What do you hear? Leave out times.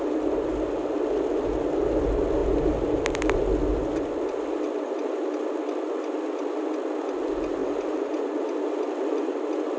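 Road noise inside a moving car's cabin: a steady rushing hiss.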